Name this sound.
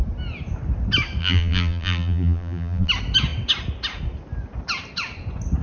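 woodpecker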